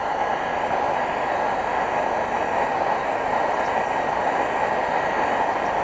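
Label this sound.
hair dryer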